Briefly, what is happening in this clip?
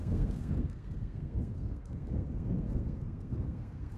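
Wind buffeting the camera microphone outdoors: an irregular low rumble that starts abruptly and keeps on unsteadily.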